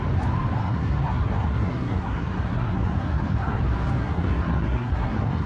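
An emergency-vehicle siren rising and falling about twice a second, fading out within the first couple of seconds, over a steady low outdoor rumble.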